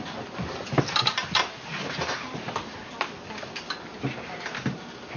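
Irregular clicks, knocks and shuffling of people moving about and handling things, with footsteps, including a quick run of clicks about half a second in.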